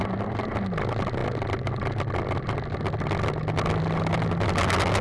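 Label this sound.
rally car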